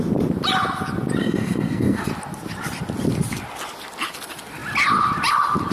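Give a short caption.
Griffon belge puppies play-fighting, giving short high-pitched barks and yips.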